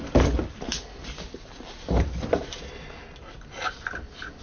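Clinks and knocks of metal carburettor parts being handled as a float bowl is taken off a Honda CB750's bank of four carburettors, with a few light, high clinks near the end.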